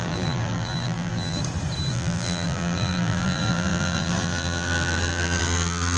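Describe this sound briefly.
A road vehicle passes.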